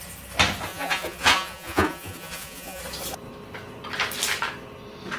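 Kitchen tap running over grocery packets being rinsed in a steel sink, with a few sharp knocks as they are handled. The running water stops about three seconds in, and a few light knocks of items being set down follow.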